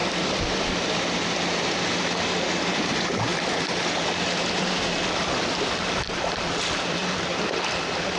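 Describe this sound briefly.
Fast-flowing creek water rushing steadily, with a low steady hum underneath. One sharp knock cuts through late on.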